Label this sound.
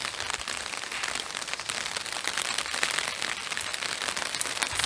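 rain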